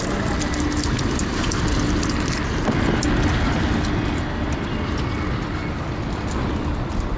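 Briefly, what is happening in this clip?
Small boat's motor running steadily with a low rumble, mixed with wind on the microphone.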